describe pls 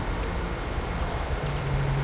Content warning
The recording was made by the tracks not not at the train station. I recorded this on a trail near the Firth of Forth. Waiting for the train :) I think I can hear the sound of the tracks and the passing train with interest. Enjoy.
rail, rail-road, railroad